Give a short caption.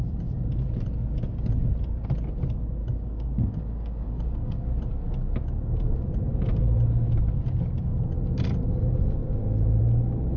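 Volvo S40 1.6D four-cylinder turbodiesel driving, a steady engine and road rumble whose pitch rises and falls a little.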